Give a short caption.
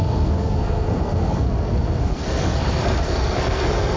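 Velimotor VGX6 electric motorcycle riding along, its motor whine running under heavy wind rush on the microphone.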